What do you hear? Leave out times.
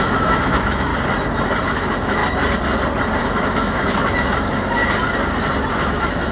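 A tracked earthmoving machine working: its diesel engine runs steadily while its steel crawler tracks squeal and clank.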